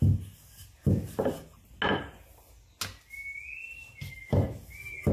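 Wooden rolling pin working flour-tortilla dough on a granite countertop: about six dull thumps and knocks, unevenly spaced, as the pin is pressed and rolled over the dough. A faint high whistling tone comes in during the second half.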